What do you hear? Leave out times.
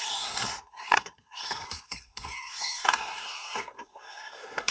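Axial SCX24 micro crawler's small electric motor and gearbox whining, the pitch rising and falling several times as the throttle is worked, with sharp clicks and knocks as the truck climbs over rock.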